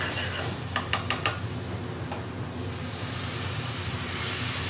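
Diced onions sizzling in hot oil in an aluminium pan, with a little water just added to stop them burning, while a metal spoon stirs them, clinking and scraping against the pan in a quick cluster about a second in. The sizzle swells near the end.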